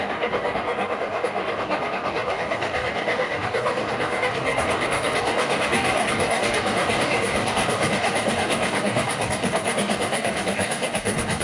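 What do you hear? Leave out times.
FS Gr 625 steam locomotive and its carriages running past close by, loud and steady.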